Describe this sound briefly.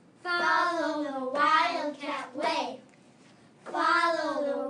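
Three children singing together in unison: two sustained sung phrases.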